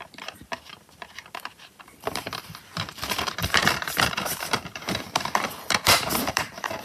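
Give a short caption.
Clear plastic DVD keep case being handled and closed. Faint clicks come first.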